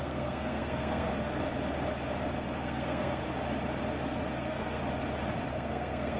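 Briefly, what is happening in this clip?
Diesel engine of a Maxxi HD85 Turbo combine harvester running steadily, with an even low hum.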